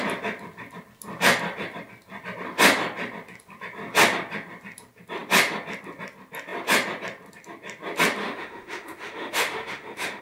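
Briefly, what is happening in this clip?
Narrow-gauge steam locomotive chuffing as it pulls its train away.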